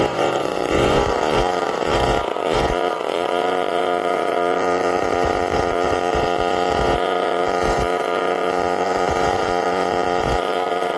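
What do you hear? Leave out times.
Vintage two-stroke chainsaw running.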